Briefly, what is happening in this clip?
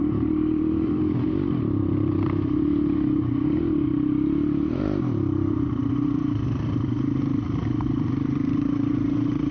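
Four-stroke dirt bike engine running steadily under throttle while riding, its pitch rising and falling a little, with a few brief knocks.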